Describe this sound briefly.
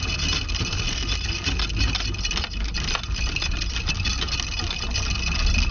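Tour boat's engine running with a steady low drone.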